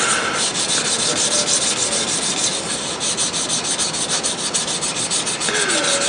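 Sanding stick rubbed in quick back-and-forth strokes over the primed plastic body shell of a Tamiya Nissan Skyline model kit: a faint, rapid scratchy rubbing. It is knocking back high points and rough spots in primer that dried before it could self-level.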